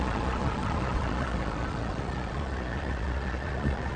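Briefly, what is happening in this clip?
1981 Mack dump truck's turbocharged diesel engine idling steadily.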